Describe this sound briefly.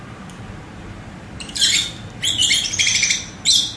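Peach-faced lovebirds chirping.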